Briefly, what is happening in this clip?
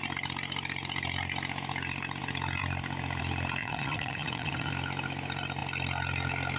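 Mahindra B275 DI tractor's three-cylinder diesel engine running steadily under load as the tractor drives through a wet paddy field, its low hum swelling and easing now and then.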